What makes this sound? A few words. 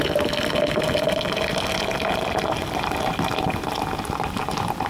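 pouring water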